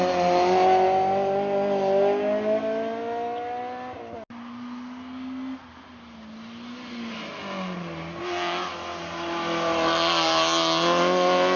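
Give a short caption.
Race cars climbing a hillclimb course, their engines revving up through the gears with a pitch that rises and steps down at each shift as each car approaches and passes. There are three separate passes with two abrupt cuts.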